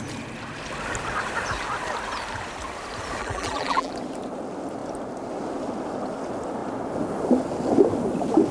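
Water splashing and churning as a cormorant swims at the surface, changing abruptly about three and a half seconds in to muffled underwater bubbling, with short gurgles near the end as the bird dives.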